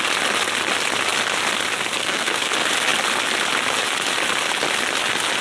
The rain knocks on the roof of the tent, White Sea, Russia - The rain knocks on the roof of the tent
The rain knocks on the roof of the tent.
Стук дождя по крыше палатки.